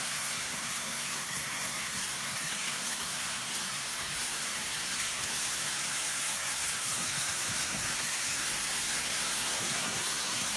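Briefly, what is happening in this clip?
Model train running on three-rail O-gauge track.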